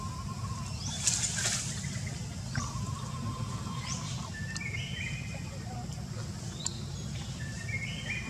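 Forest birds chirping: repeated short rising calls and a few stepped whistled notes over a steady low background rumble, with a brief rustling burst about a second in.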